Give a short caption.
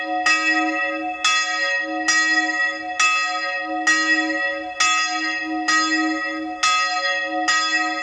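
A single church bell in the chapel's bell lantern ringing the midday bell.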